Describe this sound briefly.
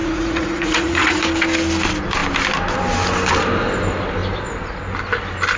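A large sheet of paper rustling and crackling as it is picked up, laid down and smoothed flat by hand on newspaper.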